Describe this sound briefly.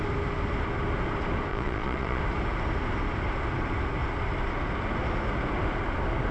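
Heavy wind rush on the microphone and tyre noise from a Lyric Graffiti electric moped-style bike at full throttle, settling near 34 mph.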